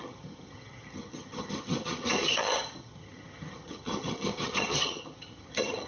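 Kitchen knife cutting limes, the blade knocking down through the fruit in two short runs of taps, the loudest about two and a half seconds in, then one sharp knock just before the end.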